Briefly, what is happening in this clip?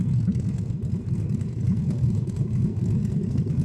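Chevrolet LQ4 6.0-litre V8 running on a stand, out of any vehicle, at a steady, rough-sounding speed.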